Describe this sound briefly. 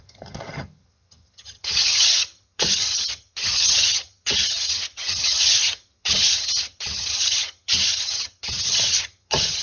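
Steel cleaver edge, clamped in a sharpening jig, scraped across blue sandpaper to sharpen it.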